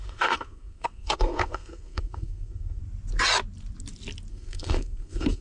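An electric lunch box cooker's plastic lid being unlatched and lifted off its metal food tray: a run of small clicks, knocks and scrapes, with a louder noise about three and a half seconds in.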